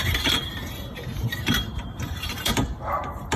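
Small hoist for lifting an outboard engine being worked and raised by hand, giving a few irregular metal clicks and clanks from its arm and mechanism.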